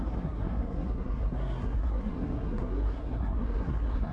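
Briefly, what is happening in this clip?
Steady low rumble of a car's engine and tyres heard from inside the cabin while driving.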